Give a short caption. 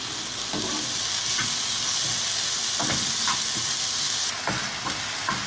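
Chopped onion sizzling steadily as it fries in oil in a frying pan, with irregular sharp taps and scrapes of a spatula stirring it against the pan.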